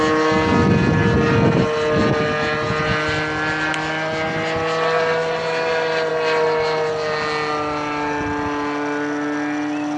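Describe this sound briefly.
Ultimate aerobatic RC model plane flying overhead, its engine and propeller droning.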